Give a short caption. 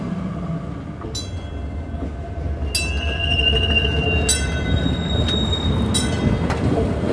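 Restored ex-Toronto PCC streetcar running past on its track: wheels rumbling on the rails, with clicks and brief high-pitched wheel squeals.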